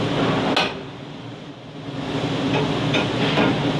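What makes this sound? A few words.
welding arc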